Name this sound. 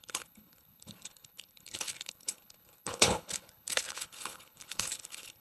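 plastic wrapping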